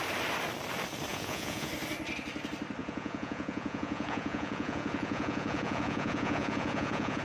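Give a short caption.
Engine-driven homemade circular sawmill running, its large blade ripping lengthwise through a coconut-palm log. The saw's steady drone is mixed with the cutting noise of the blade in the wood.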